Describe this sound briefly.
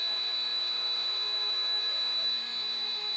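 Milling machine spindle running with a steady high-pitched whine while a drill bit is fed into a grade 8 bolt.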